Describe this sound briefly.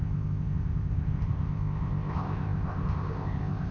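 Car engine idling steadily at a constant low pitch, heard from inside the cabin of the car while it sits stopped.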